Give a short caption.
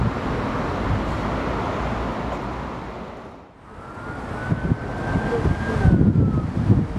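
Street sound with motor vehicle engines running, split into several short segments that cut abruptly from one to the next.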